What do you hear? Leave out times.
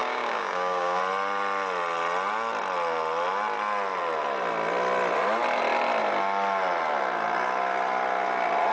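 ICS 633 gas-powered concrete chainsaw cutting through a concrete column under load.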